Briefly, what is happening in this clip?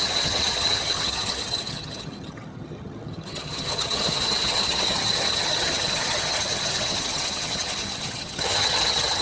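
Motorised skateboard on mecanum wheels rolling over stone paving.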